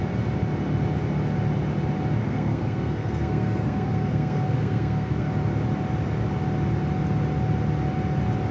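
Cabin noise of a Boeing 787-9 climbing out after takeoff, heard from a window seat beside its Rolls-Royce Trent 1000 turbofan: a loud, steady, deep rumble with a thin steady whine over it.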